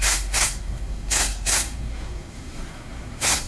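A pump spray bottle of hair oil misting, seven short sprays in quick groups of three, then two, then two.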